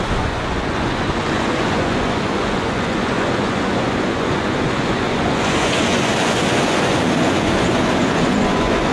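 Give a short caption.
Ocean surf breaking and washing over a rocky shore, with wind on the microphone.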